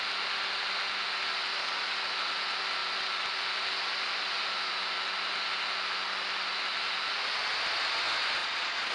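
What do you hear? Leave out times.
Motor and propeller of a GeeBee R3R model racer in flight, heard from a camera on board, with a strong rush of airflow over the mic.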